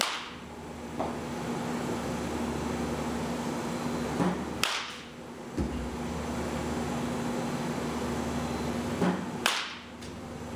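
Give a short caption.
Baseball batting practice.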